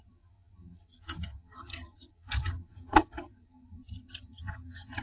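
Typing on a computer keyboard: a quick run of key clicks starting about half a second in, with a few heavier, dull thumps among them.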